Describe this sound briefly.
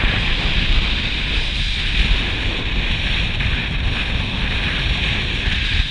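Steady wind noise buffeting a camera microphone outside a moving car, over a low rumble from the car and road.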